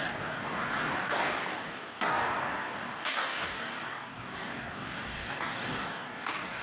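Ice hockey play: about half a dozen sharp clacks of sticks and puck, the loudest near the end, over a steady hiss of rink noise.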